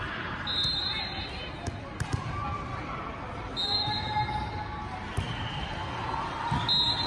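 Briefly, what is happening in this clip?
Indoor volleyball gym.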